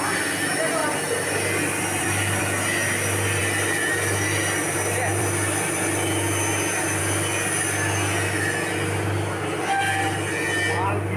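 Steel rotating-drum snack roaster turning with fryums pellets tumbling inside: a steady machine noise with a low throb that pulses about once a second.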